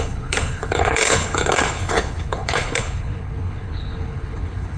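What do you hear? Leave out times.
A metal spoon scraping and clinking against a glass mixing bowl as flour, sugar and baking soda are stirred.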